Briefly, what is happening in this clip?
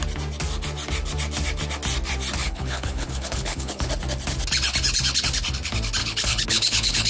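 Hands rubbing and scrubbing the dirty stator and armature of an electric disc grinder's motor as they are cleaned.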